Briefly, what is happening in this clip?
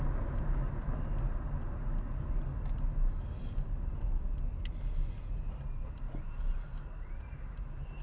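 Car driving along the road: a steady low engine and tyre rumble, with a light, regular ticking over it.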